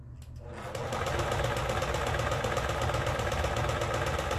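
Mother household sewing machine starting up about a second in and sewing an overlock stitch, its needle mechanism running in a fast, even rhythm. It has a slightly rough, clunky sound, which the repairman puts down to this being a low-priced machine.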